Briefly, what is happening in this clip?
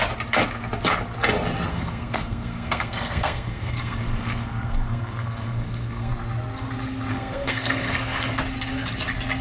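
Plastic toy trains and track pieces of a Thomas & Friends walking-bridge set clacking and knocking as they are handled.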